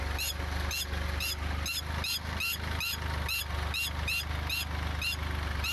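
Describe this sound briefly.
Tractor engine running steadily while a red-wattled lapwing screeches over and over in rapid, shrill alarm calls.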